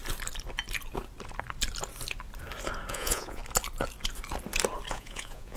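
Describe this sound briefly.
Close-miked biting, crunching and chewing of boiled crayfish, shell and meat: a dense, irregular run of sharp cracks and clicks.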